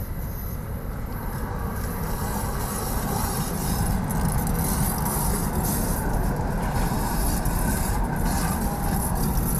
Largo Paolo Grassi, 20121 Milano, Italia (latitude: 45.4732 longitude: 9.18265
tram di milano (romanlux) Edirol r-09hr
1/2/2010 h13,30
Italia, European Union